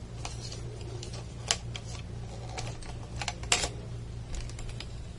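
Light clicks and clacks of a YunTeng VCT-5208 tripod's legs and leg brace being unfolded by hand, with two sharper snaps about one and a half and three and a half seconds in.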